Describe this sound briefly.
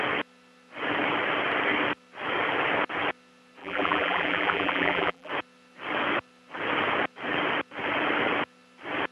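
Bursts of radio static from the Soyuz air-to-ground communications link.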